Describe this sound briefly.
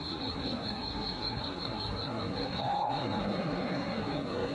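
Insects chirping in a steady, fast-pulsing high trill.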